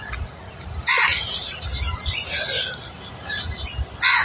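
Cumin seeds crackling faintly in hot oil in a frying pan, with two short, loud, harsh bird calls about three seconds apart.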